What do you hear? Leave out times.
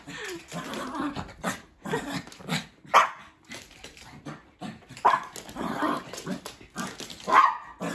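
Two small dogs, a Maltipoo and a Pomeranian, barking excitedly in play: many short, sharp barks in quick runs.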